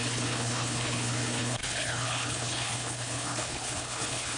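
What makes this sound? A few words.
kitchen utensils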